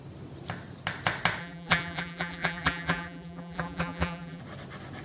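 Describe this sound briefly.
Small knife cutting down through the crisp baked puff pastry crust of a chicken pot pie.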